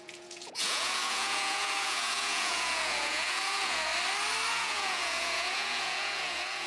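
Pneumatic dual-action sander switching on about a second in and running, with a loud air hiss and a whine that wavers in pitch as the pad is pressed against and moved over a car's body panel, scuffing it with 600-grit ahead of paint.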